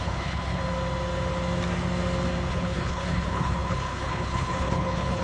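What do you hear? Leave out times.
Crane truck's engine running steadily to drive the truck-mounted knuckle-boom crane, with a steady whine over its low throb.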